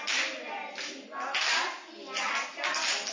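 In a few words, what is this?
children clapping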